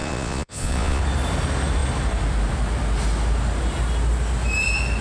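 Steady city street traffic noise with a heavy low rumble. It drops out for an instant less than a second in, and a short high squeal sounds about five seconds in.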